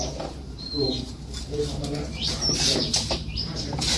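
Birds chirping in short whistled notes, several sweeping sharply upward in pitch, over faint low voices.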